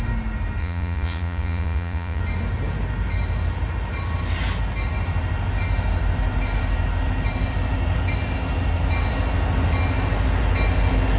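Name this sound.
freight train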